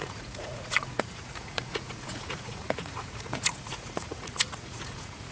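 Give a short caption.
A person chewing and eating with the mouth close to the microphone.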